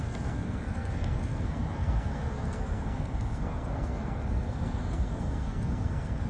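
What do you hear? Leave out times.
Steady city street traffic, a continuous low rumble of passing cars.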